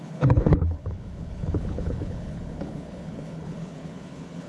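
Camera handling noise: a loud low thump and crackle about half a second in, then a steady low rumble as the camera is moved.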